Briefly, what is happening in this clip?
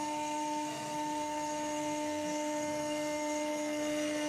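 CNC router spindle turning an 8 mm single-flute up-spiral carbide bit at 20,000 rpm, cutting through 1-inch HDPE sheet: a steady high whine over the hiss of the cut.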